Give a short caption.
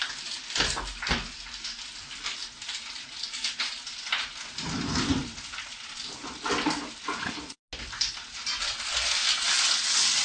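Leafy greens sizzling in olive oil in a frying pan.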